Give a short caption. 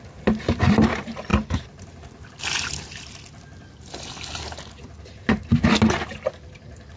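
Root-stimulant solution poured from a cup into potted grafted mai vàng plants, splashing and trickling into bone-dry potting medium that soaks it up at once. It comes as a series of short pours with brief gaps between them.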